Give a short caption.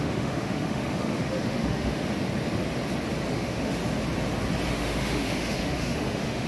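Steady rushing roar of a river in flood, fast muddy water running high.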